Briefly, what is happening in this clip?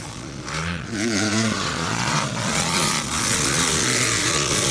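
2022 KTM 350 SX-F motocross bike's single-cylinder four-stroke engine being ridden hard, its revs rising and falling again and again with throttle and gear changes.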